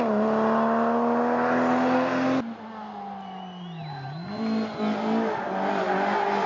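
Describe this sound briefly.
Rally car engines at full throttle. First a BMW E30's engine revs hard out of a hairpin, climbing in pitch with a sharp drop as it shifts up, and the tyres squeal.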